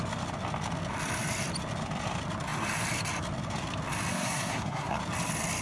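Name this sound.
drill press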